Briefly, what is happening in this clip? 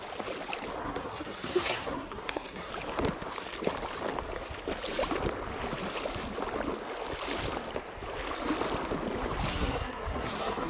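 Fast, shallow river current rushing over a stony bed, a steady rush of water.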